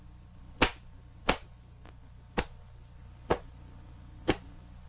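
Sharp snaps of a taekwondo uniform's sleeves and trouser legs as poomsae strikes, blocks and kicks are snapped out, six in a row roughly a second apart, over a steady low hum.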